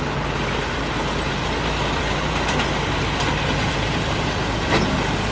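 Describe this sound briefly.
John Deere tractor's diesel engine running steadily as the tractor drives through shallow river water, with water splashing and churning around its wheels.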